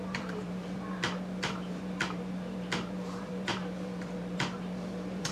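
Slow, one-at-a-time key presses on a compact Nexxtech Bluetooth keyboard: about eight sharp plastic clicks at uneven intervals, over a steady low hum.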